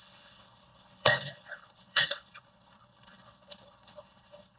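A ladle stirring rawon broth in a metal wok, knocking sharply against the wok twice, a little over a second in and again just after two seconds, over a faint, steady hiss from the simmering pot.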